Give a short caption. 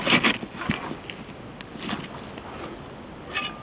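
Small shovel scraping and scooping into dry soil, gritty strokes of metal against earth and roots in two runs of several scrapes.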